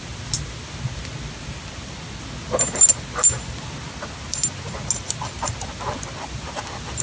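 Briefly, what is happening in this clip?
Sparse faint clicks and light taps from small metal AR-15 rifle parts being handled.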